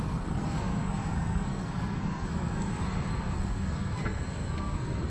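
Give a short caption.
Steady low outdoor rumble with no clear pitch or rhythm, with a few faint short chirps above it.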